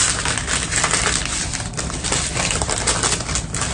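Small clear plastic bags of diamond-painting drills crinkling irregularly as they are handled.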